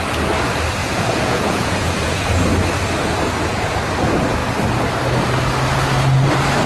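City street traffic: a steady rush of passing vehicles with a low engine hum that grows louder about four and a half seconds in.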